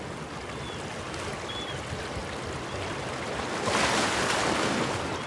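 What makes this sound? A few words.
ocean waves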